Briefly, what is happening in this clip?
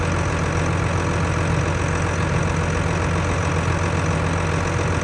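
A motor running steadily with a low, even hum.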